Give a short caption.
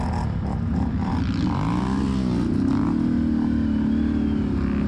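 ATV engines revving, their pitch rising and falling again and again.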